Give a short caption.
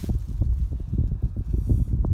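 Gusty wind buffeting the phone's microphone, a rumbling, fluttering roar that rises and falls.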